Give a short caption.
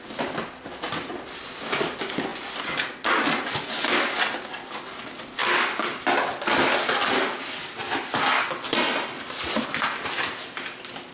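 A cardboard shipping box being opened and unpacked by hand: irregular rustling and tearing with scattered knocks and thumps from the box.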